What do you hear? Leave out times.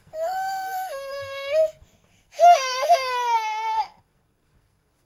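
A baby crying.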